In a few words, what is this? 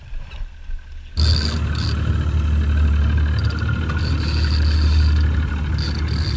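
outboard motor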